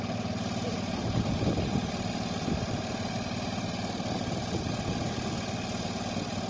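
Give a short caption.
Fishing boat's engine running steadily, an even hum with a few faint clicks.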